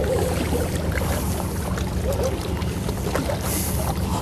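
Steady low rumble of wind on the microphone, with small sea waves lapping at the rocky shore.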